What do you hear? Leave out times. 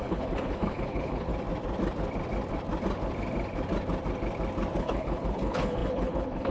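An engine running steadily with a fast, even beat.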